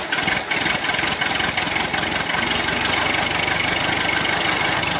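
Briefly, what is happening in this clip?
A motor running steadily with a fast rattle.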